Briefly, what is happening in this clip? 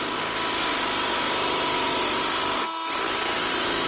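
Ryobi One+ brushless hammer drill with a 3/4-inch masonry bit hammer drilling into a solid stone block.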